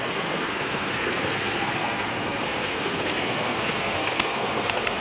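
Mountain stream cascading over rocks: a steady, even rush of water.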